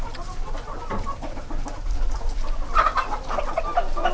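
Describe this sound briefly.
A flock of chickens clucking.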